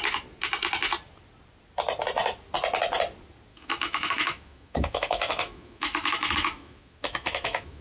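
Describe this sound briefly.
Typing on two mechanical keyboards for a sound comparison: a HyperX Alloy FPS Pro with linear Cherry MX Red switches and a Logitech G413 with Romer-G switches.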